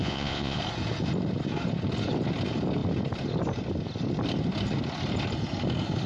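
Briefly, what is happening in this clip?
Belarus tractor's diesel engine running steadily under load as it works a front-end loader, backing up and driving the bucket into soil and rubble. Scattered knocks and scraping from the bucket and stones come through over the engine.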